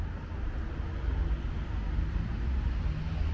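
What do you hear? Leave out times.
Steady low rumble of city road traffic.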